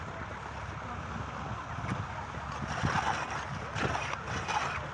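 Wooden sleds being towed over snow: a steady hiss of the runners sliding on the snow, with scattered light bumps.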